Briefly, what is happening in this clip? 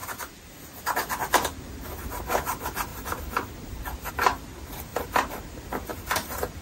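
Slime being mixed and worked with makeup.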